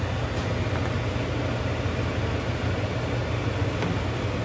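Shrimp cooking in butter in a non-stick skillet, a steady low sizzle under a constant low hum, with a few faint scrapes and taps of a plastic spatula stirring them.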